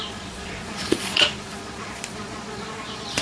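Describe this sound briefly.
A small hammer taps a screwdriver, chiselling old glue out of the hall-sensor slots in an electric hub motor's stator. The taps come in short quick runs, with one sharper single tap between them.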